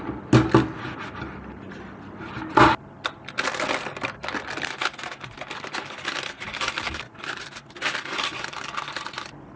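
Close-up crinkling and crackling handling noises: two knocks near the start, one sharp snap about three seconds in, then several seconds of small, irregular crackles.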